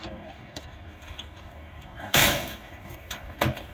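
The exterior access door of a Scamp camper's water heater compartment being unlatched and opened: a few light clicks, then one loud clack a little past halfway.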